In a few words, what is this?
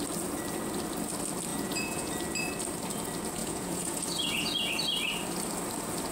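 bird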